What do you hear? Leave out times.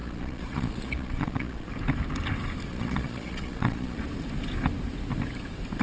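Kayak paddle dipping and splashing in the water with irregular small splashes and drips, over a steady low rumble of wind and water on the camera.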